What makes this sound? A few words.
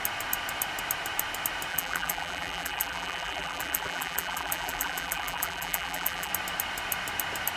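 machine hum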